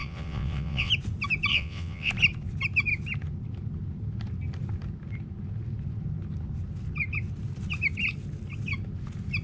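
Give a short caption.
A brood of Cornish cross chicks peeping.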